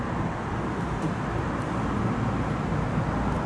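Steady rushing background noise, even and unbroken, with a few faint light ticks about a second in.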